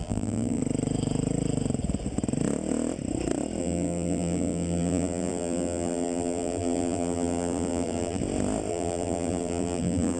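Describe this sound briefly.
KTM 450 EXC's four-stroke single-cylinder engine under load on a climb, its pitch rising and falling again and again with throttle and gear changes.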